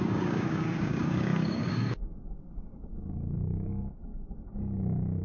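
Busy street noise with motorcycle traffic. About one and a half seconds in, the sound cuts off abruptly and changes to a muffled low rumble with a pitched hum.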